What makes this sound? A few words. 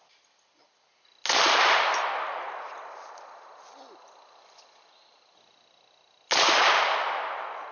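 revolver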